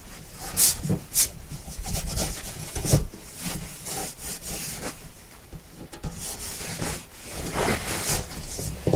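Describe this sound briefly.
Cloth wiping and polishing mirror glass in irregular strokes.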